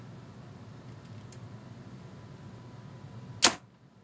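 An Elite compound bow shot once, about three and a half seconds in: a single sharp, loud report as the string is released and the arrow is driven through a paper-tuning sheet. It is a paper-tuning test shot to check arrow flight after a quarter-turn adjustment of the limb pockets.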